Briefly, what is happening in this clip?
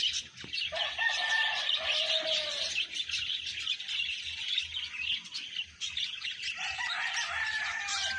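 A flock of budgerigars chattering and chirping without pause.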